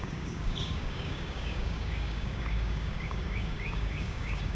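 A small bird chirping repeatedly in short rising notes, two or three a second, over a steady low rumble of wind on the microphone.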